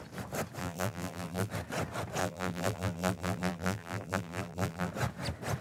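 Hand saw cutting through a thin tree trunk, with quick, even back-and-forth rasping strokes at about five a second.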